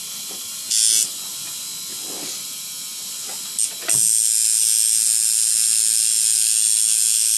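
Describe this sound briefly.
Tattoo machine buzzing as the needle works into skin, running in bursts.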